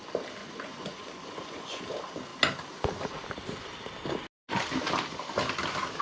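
A spoon stirring thick, nearly cooked carp roe in a stainless-steel pot over a steam bath, scraping and clicking against the metal, with one sharper clink a little before the middle. The sound cuts out for a moment about two-thirds of the way in, and the stirring clicks come thicker after it.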